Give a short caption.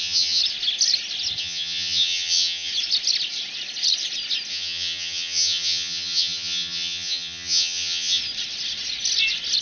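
Several European greenfinches twittering and trilling together, a dense, unbroken run of high chirps.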